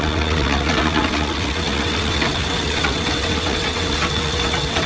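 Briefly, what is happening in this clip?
Alluvial tin ore washing plant running: a dense, continuous clatter of wet stones and gravel over a vibrating screen and belt conveyor, over a steady low machine hum.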